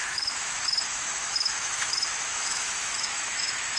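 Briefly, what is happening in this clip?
Crickets and other insects singing in a grassy field: a steady high trill.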